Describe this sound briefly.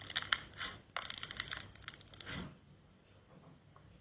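Hands squeezing and pressing slime.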